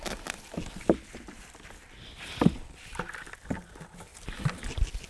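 Gloved hands rooting through dry potting soil and potato vines in a plastic tub, with scattered light knocks, about one a second, as red potatoes are picked out and tossed, and short wordless sounds from a toddler.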